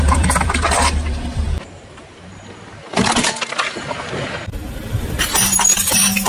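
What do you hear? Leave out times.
A car tyre crushing objects in a quick series. First comes a low rumble with crackling as it rolls over plums.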